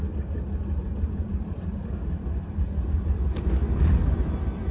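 Tank engine idling with a steady low rumble. About three and a half seconds in, a single sharp metallic clank as the tank's hatch is opened.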